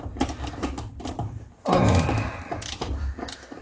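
Irregular metallic clicks and clinks of a ratchet with a universal socket on an extension being worked onto a wheel's lug nut.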